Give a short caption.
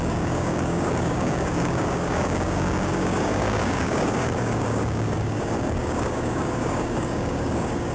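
Off-road vehicle engine running hard with heavy rushing noise on the vehicle-mounted microphone.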